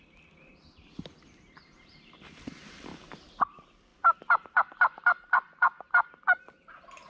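Turkey yelping, most likely a hunter's turkey call. One sharp note, then a run of about ten loud, evenly spaced yelps at roughly four a second, stopping a second or so before the end.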